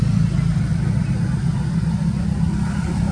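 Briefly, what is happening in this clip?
Steady low rumble of motor traffic that swells and fades as vehicles pass, with faint voices.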